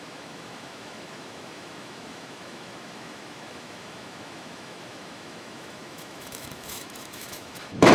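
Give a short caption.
Steady rush of the cave's underground river.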